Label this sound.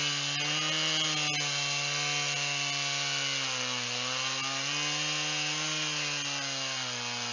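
chainsaw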